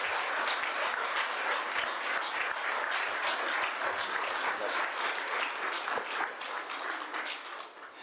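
Audience applauding: many people clapping at once, starting just after the start and dying away near the end.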